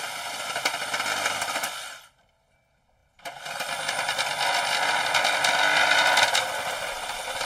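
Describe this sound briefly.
DeWalt FlexVolt Advantage 20V MAX cordless reciprocating saw cutting through wooden pallet pickets. It makes two runs.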